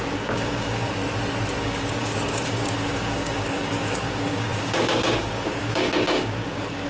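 Wooden spoon stirring peas in a frying pan, then knocked against the pan in two quick runs of three or four sharp taps about a second apart, over a low steady hum.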